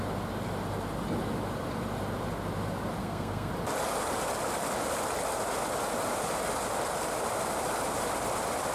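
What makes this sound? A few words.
river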